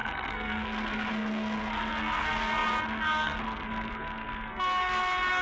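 Container freight train hauled by an Indian Railways electric locomotive rolling past, with a steady rumble and hum. Train horns sound over it: a multi-tone horn for about three seconds from shortly after the start, then a second, clear blast of about a second near the end.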